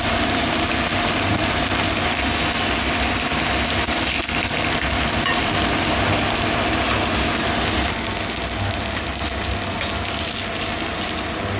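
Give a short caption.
Potato and carrot patties shallow-frying in hot oil in a frying pan: a steady sizzle, with a few sharp clicks of a spatula against the pan.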